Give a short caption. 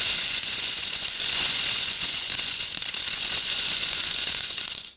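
A stream of plastic airsoft BBs pouring through a soda-bottle-top funnel into a bottle, a dense, steady rattle of many small pellets.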